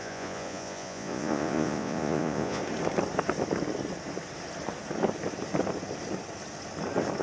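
Wind buffeting the microphone on the deck of a small fishing boat at sea, with water slapping against the hull: a low, uneven rushing noise broken by frequent short gusts and splashes.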